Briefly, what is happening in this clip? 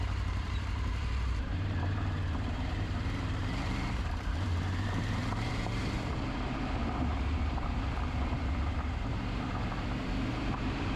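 Motor vehicle engine running steadily on the move, a deep low rumble throughout.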